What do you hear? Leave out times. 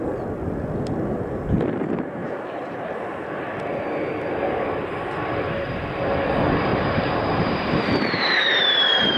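F-15E Strike Eagle's twin jet engines on final approach to land: a high whine over a steady rush of jet noise, growing louder as the jet nears.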